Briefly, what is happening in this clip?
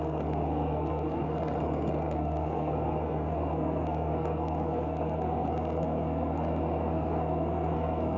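Vehicle engine running at a steady cruising speed, with road and wind noise.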